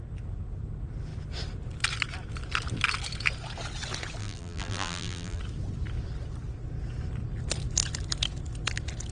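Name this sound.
fish splash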